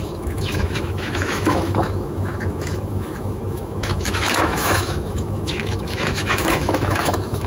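Thick photobook pages being turned in a ring binder: about five soft paper swishes, a couple of seconds apart.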